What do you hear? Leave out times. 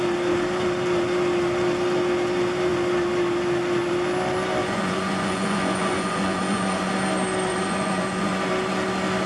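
RawMID Dream Samurai BDS-04 high-power blender (2200 W motor) running at speed, blending fruit, carrot and protein into a smoothie.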